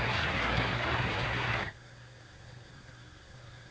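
Shortwave static from an RSPduo SDR receiver tuned to an empty AM channel: a steady hiss of band noise that cuts off abruptly about two seconds in as the scanner moves on, leaving a faint low hum.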